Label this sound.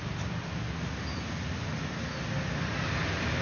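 background noise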